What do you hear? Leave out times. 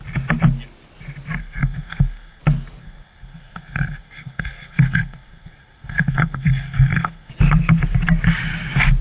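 Aboard a sportfishing boat.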